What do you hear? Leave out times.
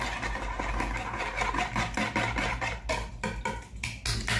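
Wire whisk beating eggs and oil in a plastic mixing bowl: fast, even clicking of the wires against the bowl.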